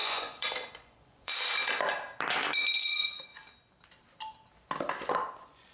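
Hammer driving a brass drift bar against the press-fit spacer sleeve in a 68RFE transmission's aluminum extension housing, knocking it out. There are several sharp metallic blows, and one about two seconds in rings on briefly.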